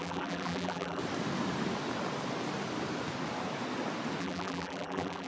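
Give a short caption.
Ocean surf breaking on a beach: a steady rush of waves that swells and eases slowly.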